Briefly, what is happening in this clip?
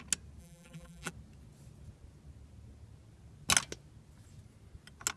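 Scattered metallic clicks and clinks of hand tools: a torque wrench's socket being fitted onto a scooter's variator nut and pulled tight against a variator holder tool.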